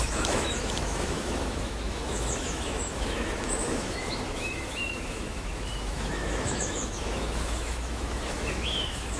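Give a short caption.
Small songbirds singing.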